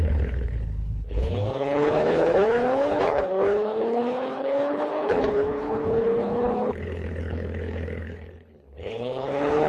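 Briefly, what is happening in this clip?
Porsche Panamera 971 engine through an Armytrix turbo-back valvetronic exhaust.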